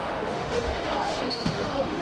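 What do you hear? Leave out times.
Basketball being played on a hardwood gym floor: the ball bouncing and sneakers giving several short, high squeaks, over a steady background of spectators' voices.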